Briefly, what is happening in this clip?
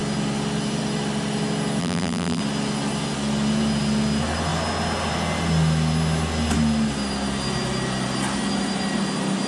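Sanitaire SC679J upright vacuum cleaner running on carpet: a steady motor whine and hum, the pitch dipping and shifting a few times as the nozzle is pushed and pulled across the pile.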